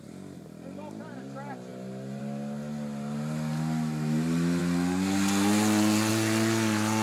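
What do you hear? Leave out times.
Weber-turbocharged Polaris RZR4 side-by-side climbing a steep dirt hill under load.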